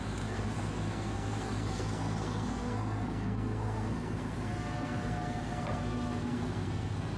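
Diesel engine of a Sany SY155W wheeled excavator running steadily as the machine works, a continuous low drone. A few brief higher tones and a click come in about four and a half to five and a half seconds in.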